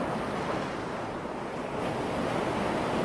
At the beach, Sound of the waves
Zoom H2n MS+XY
Hengchun Township, Pingtung County, Taiwan, April 2018